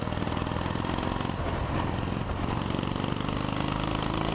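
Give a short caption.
Harley-Davidson Sportster's V-twin engine running while riding, with wind noise over the microphone.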